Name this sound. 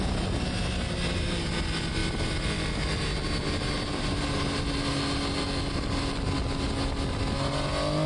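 vehicle engine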